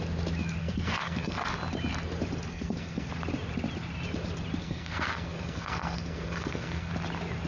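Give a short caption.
Hoofbeats of a horse cantering on a sand arena and over jumps, scattered dull knocks with a few louder ones, over a steady low hum.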